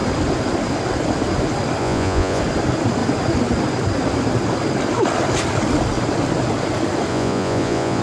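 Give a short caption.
Shallow rocky stream running steadily over stones.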